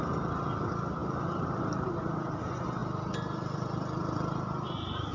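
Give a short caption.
Motorbike engine running steadily at road speed, mixed with wind rush and road noise.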